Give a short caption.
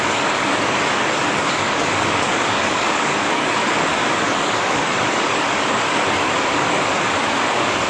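Steady rain falling on a wet concrete roof, an even hiss that does not let up.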